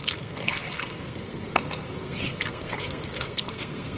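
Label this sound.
water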